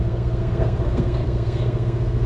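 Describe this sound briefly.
A fishing party boat's engine running with a steady, even drone. Occasional light clicks and knocks, typical of rods and tackle against the rail, sound over it.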